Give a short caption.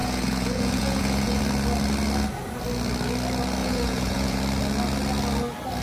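Diesel tractor engines running hard and steady at high revs under load.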